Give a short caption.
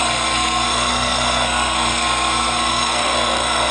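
Align T-Rex 550 electric RC helicopter heard from its own frame.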